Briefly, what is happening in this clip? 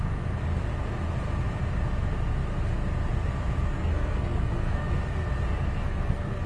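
A boat's engine running steadily under way: a constant low rumble with a faint steady whine above it, mixed with the rush of water churning along the hull.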